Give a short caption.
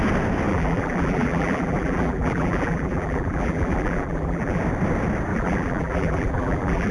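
Steady wind noise buffeting the microphone of a camera riding on a moving mountain bike, mixed with the rush of tyres on a wet tarmac lane.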